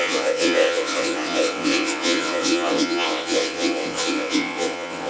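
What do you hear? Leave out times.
Many livestock bells on a passing flock of sheep and pack donkeys, clanking and ringing continuously in a dense jangle.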